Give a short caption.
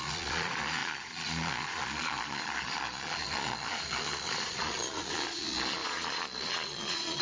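Align T-Rex 600E electric RC helicopter flying aerobatic stunts: rotor blades whirring with motor and gear whine, the loudness swelling and dipping as it manoeuvres.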